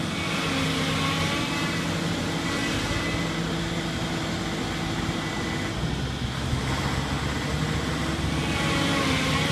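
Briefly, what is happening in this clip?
Hydraulic demolition excavator with a shear attachment running under load, its engine steady.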